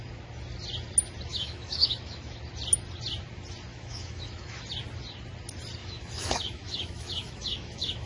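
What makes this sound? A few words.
cordless drill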